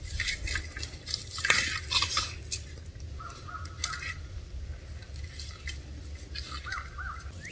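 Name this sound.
dry brush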